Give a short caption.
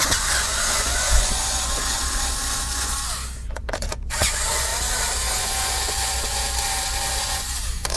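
Electric screwdriver whirring as it unscrews Phillips screws from a laptop's back cover.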